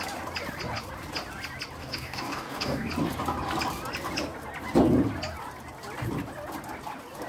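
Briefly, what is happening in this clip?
Many caged poultry calling and clucking together in a hatchery barn, with a few longer falling calls and scattered clicks and knocks of cage wire and equipment.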